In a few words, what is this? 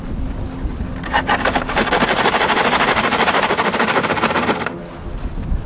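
handsaw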